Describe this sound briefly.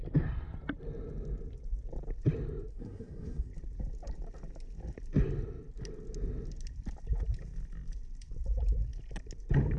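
Underwater water noise.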